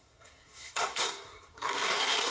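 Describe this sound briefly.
Two sharp knocks.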